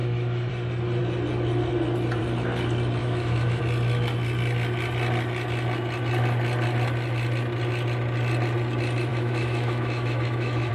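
A 2004 Craftsman chain-drive garage door opener runs with the trolley disconnected, so the motor drives the chain with no door load: a steady motor hum with chain and sprocket noise. It is stopped suddenly near the end, before it reaches a limit switch.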